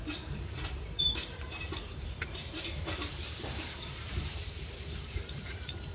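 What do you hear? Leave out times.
A tomato being sliced on a boti, the upright curved kitchen blade, with faint irregular clicks as the blade cuts through and pieces fall, over a low steady rumble.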